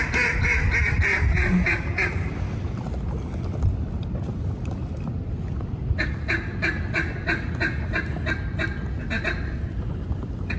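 Mallard duck call blown in fast runs of loud hen quacks, about five a second, three times: hard hail and comeback calling to turn ducks circling overhead and pull them away from live birds.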